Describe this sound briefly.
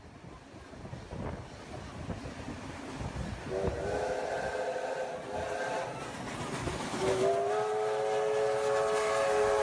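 NSW 36 class steam locomotive 3642 passing, its steam whistle sounding several notes at once.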